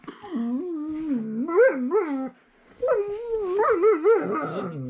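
Siberian husky giving two long, wavering whine-howls, about two seconds each, her pitch wobbling up and down within each call: the husky 'talking' back, annoyed at being pestered by another dog.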